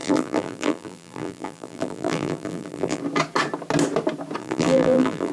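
Plastic hook tool clicking and tapping against the pegs of a plastic rubber-band loom as loom bands are hooked over the pegs, giving irregular sharp clicks.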